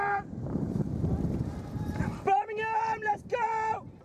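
A spectator shouting long, held cheers: one call ends about half a second in, and two more come near the end. In between there is a low rumbling noise.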